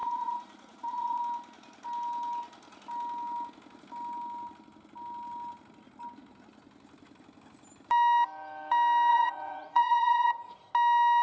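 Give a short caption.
An EMU electric local train runs with a steady rumble.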